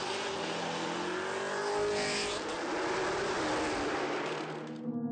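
Sixth-generation Chevrolet Camaro with an AWE axle-back exhaust running loud under hard acceleration, its engine note rising in pitch. The sound cuts off suddenly near the end.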